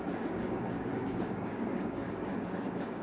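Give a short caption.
Coloured pencil rubbing back and forth on paper in quick colouring strokes.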